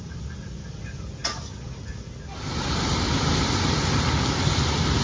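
Tiny shrimp sizzling as they are stir-fried in a wok and turned with a metal ladle. The loud, steady sizzle starts about halfway in, after a low background rumble with a single click.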